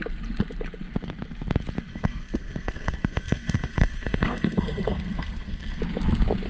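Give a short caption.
Underwater sound picked up by the camera in its housing just below the surface: a low wash of moving water under a constant scatter of sharp clicks and crackles.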